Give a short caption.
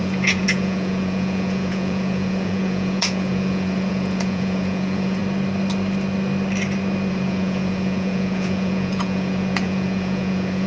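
Eggs cracked by hand: a few short, sharp taps and cracks of shell.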